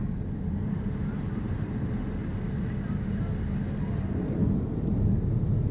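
Steady low rumble of a jet airliner in cruise, engine and airflow noise heard inside the cabin.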